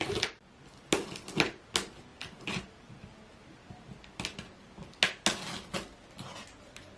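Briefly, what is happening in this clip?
Spyderco Paramilitary 2 folding knife slicing through packing tape along the seams of a cardboard box.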